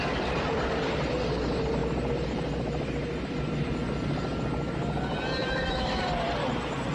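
Helicopter-like rotor noise, steady and loud, with whining tones that glide down near the start and rise again about two-thirds of the way through.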